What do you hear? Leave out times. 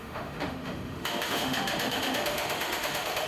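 Hydraulic rock breaker on a Cat backhoe loader hammering into red rock and earth in rapid blows, with the diesel engine running underneath.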